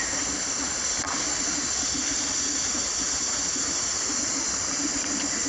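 Steady high-pitched insect chorus, with one sharp click a little under one and a half seconds in.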